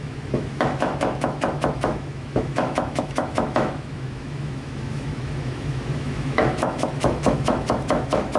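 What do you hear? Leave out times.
Kitchen knife rapidly slicing zucchini on a cutting board.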